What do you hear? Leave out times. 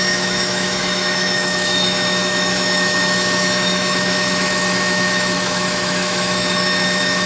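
KitchenAid stand mixer motor running steadily, turning the Gourmet Pasta Press attachment's auger as it extrudes rigatoni dough: an even hum with a high whine.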